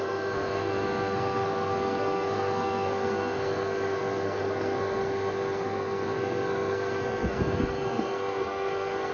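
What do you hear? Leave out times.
Hydrovane HV02 rotary vane air compressor running steadily, driven by its electric motor, giving an even hum with a clear steady tone.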